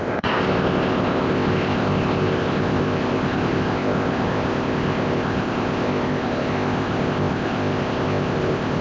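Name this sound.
station ambience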